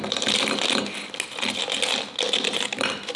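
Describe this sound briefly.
A porcelain platter is set down on a wooden table with a sharp clack and a short ring.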